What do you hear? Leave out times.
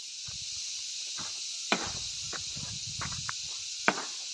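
Steady high-pitched drone of insects, with a few scattered light knocks and scuffs on stony ground.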